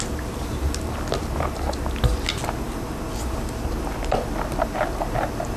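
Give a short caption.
Silicone spatula stirring heavy cream into a thick cream-cheese batter in a glass bowl: soft, irregular wet squelching with light clicks of the spatula against the glass.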